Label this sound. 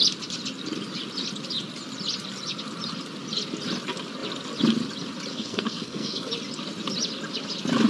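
songbird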